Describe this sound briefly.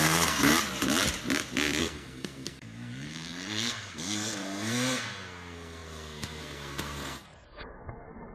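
Dirt bike engine revving as the rider works the throttle along a trail.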